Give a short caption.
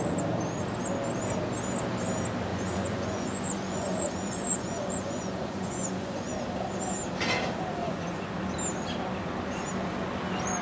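Carolina wren nestlings begging.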